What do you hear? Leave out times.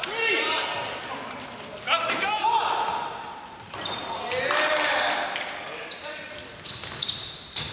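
Basketball bouncing on a hardwood gym floor during play, with players' voices calling out across a large gymnasium.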